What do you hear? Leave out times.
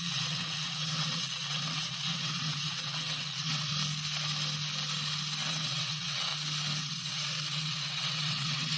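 Stick (shielded metal arc) welding with an E6013 electrode on a carbon steel flange-to-pipe joint: the arc sizzles and crackles steadily, with a steady low hum underneath.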